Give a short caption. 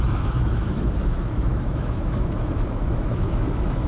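Steady low rumble of road and engine noise inside a small Daewoo Matiz driving along a rough, potholed highway.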